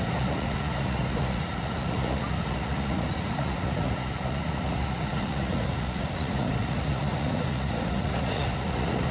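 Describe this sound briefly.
Steady running noise of the Rapid Marine Liner electric train, heard inside the passenger carriage: a dense, even rumble of wheels on rail.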